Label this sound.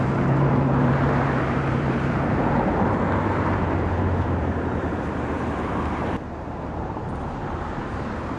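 traffic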